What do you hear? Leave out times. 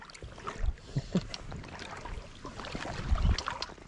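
Irregular splashing and sloshing of shallow stream water as a hooked cutthroat trout is played on a fly line, with scattered short clicks and knocks.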